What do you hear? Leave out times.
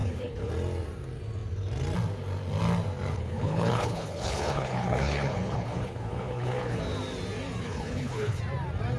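A UTV engine revving hard and unevenly, rising and falling again and again as the side-by-side climbs a rock slope, with occasional clatter and knocks. Spectators talk and shout over it.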